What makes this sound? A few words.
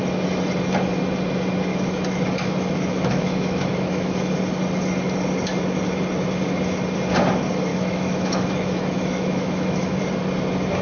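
cowl latch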